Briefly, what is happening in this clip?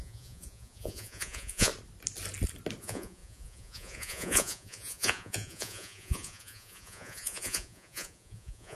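Glossy slime loaded with floam beads being stretched, folded and kneaded by hand in a glass dish: irregular sticky squelches with crackling pops from the beads.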